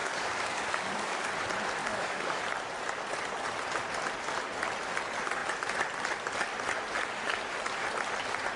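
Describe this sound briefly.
Audience applauding: a dense, steady mass of many hands clapping, following the close of an orchestral passage.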